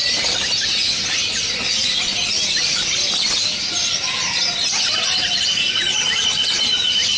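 Dense chirping and chatter of many caged songbirds, sooty-headed bulbuls among them, with wings fluttering in the cage. A thin, steady whistle joins about five seconds in and holds.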